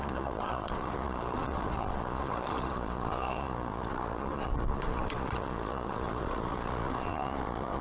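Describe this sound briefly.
Steady rushing noise of wind and river water.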